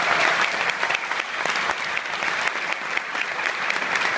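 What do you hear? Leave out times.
Large concert-hall audience applauding after the final chord.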